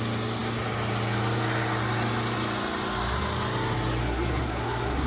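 Preet tractor's diesel engine running with a loud, steady drone over crowd noise; about three seconds in its sound shifts to a deeper, lower rumble.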